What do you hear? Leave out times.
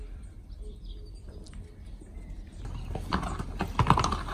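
Outdoor stable-yard sound with horses.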